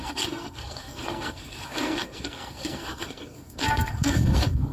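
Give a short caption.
Long metal spatula scraping and stirring around the inside of a steel kadhai of thick, reducing milk.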